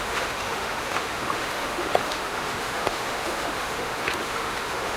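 Creek water running steadily over rocks, with small scattered clicks and ticks over it.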